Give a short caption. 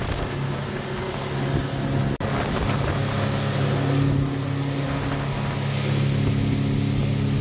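Speedboat engine running steadily at speed over a rush of wind and water from the wake.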